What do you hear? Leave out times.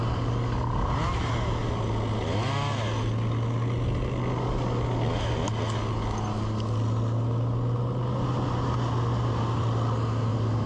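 An engine running steadily.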